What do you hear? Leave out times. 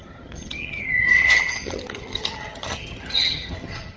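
African grey parrot giving short whistles and chirps, some gliding down in pitch, among the crinkling and clicking of a chocolate wrapper that it is picking over.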